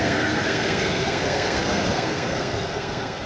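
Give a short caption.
ЭП2Д electric multiple unit passing close by at speed, with the steady rolling noise of its wheels on the rails.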